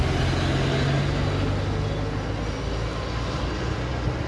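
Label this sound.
road traffic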